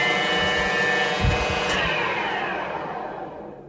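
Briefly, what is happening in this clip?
Colchester Chipmaster lathe running steadily with a many-toned whine.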